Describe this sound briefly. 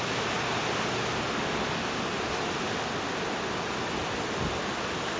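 Steady roar of ocean surf breaking along the shore.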